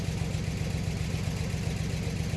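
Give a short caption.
Engine powering an antique sawmill, running steadily with an even low throb, not loading up: the saw is not in the cut.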